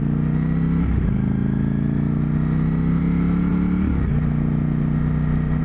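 Ducati Streetfighter V4's Desmosedici Stradale V4 engine pulling through the gears, its pitch rising steadily and dropping at two upshifts, about half a second in and about three and a half seconds in.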